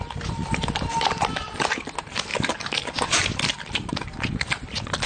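Traditional Tamil grinding stone (aattukal): the granite pestle is turned round the stone basin through thick wet spice paste, giving a dense, irregular run of stone-on-stone knocks and clicks.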